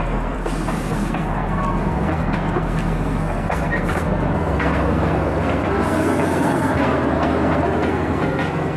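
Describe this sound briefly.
Ontario Northland passenger train passing close by.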